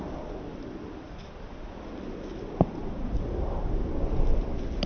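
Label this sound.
wind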